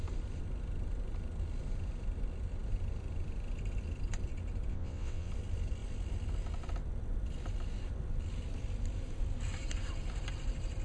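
Small robot's modified continuous-rotation hobby servos driving its wheels, whirring and pausing briefly a couple of times as it manoeuvres, with a few light clicks. A steady low rumble runs underneath.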